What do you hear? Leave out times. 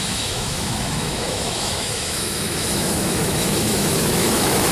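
F-35A's single F135 afterburning turbofan at full afterburner during the takeoff roll.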